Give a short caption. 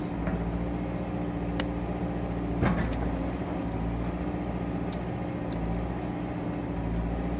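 Backhoe's diesel engine running steadily as its bucket digs into a beaver lodge, with a few sharp cracks and knocks of the bucket breaking into the packed sticks and mud.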